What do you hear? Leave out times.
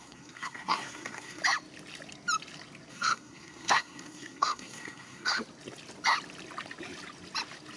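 Water trickling from a plastic pipe into a metal basin and spilling over its rim, with frequent short splashes and plops as water is scooped and sloshed over a baby monkey being bathed.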